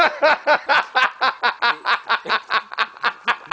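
A woman laughing: a long run of quick, even 'ha-ha' pulses, about six or seven a second, fading somewhat toward the end.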